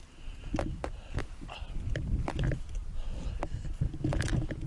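Riding noise from a fixed-gear bike rolling over concrete: a steady low rumble of wind and tyres, broken by sharp clicks and knocks, with a quick cluster of them near the end.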